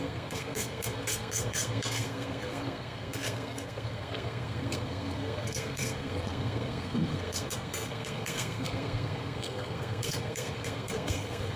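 Fork and spoon clinking and scraping against a plate while eating noodles, in scattered clusters of short clicks, over a steady low hum.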